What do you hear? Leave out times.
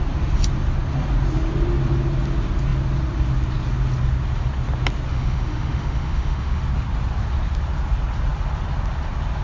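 Steady low rumble of outdoor background noise like distant road traffic.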